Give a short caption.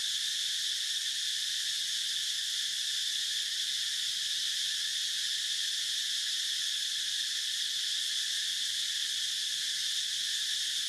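Steady, high-pitched insect chorus buzzing without a break.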